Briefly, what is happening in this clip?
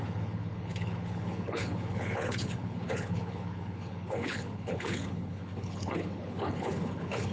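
Diesel locomotive engine running with a steady low hum as a freight train of hopper wagons rolls past. Over it come irregular sharp clacks of wagon wheels crossing rail joints and points, louder than the engine.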